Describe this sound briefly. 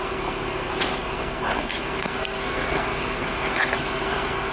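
The crane's engine running steadily with a hum while it holds the lifted hot tub. A few short sharp clicks sound over it.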